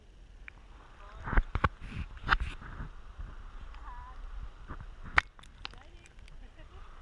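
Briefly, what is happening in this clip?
Repeated knocks and rubbing from a handheld GoPro action camera being moved about, over a steady rush of water, with brief indistinct voices.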